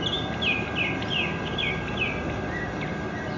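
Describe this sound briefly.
Northern mockingbird singing.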